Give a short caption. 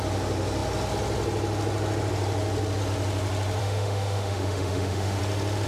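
Freshly rebuilt Ford 302 small-block V8 on an engine run stand, idling steadily during its first run after the rebuild.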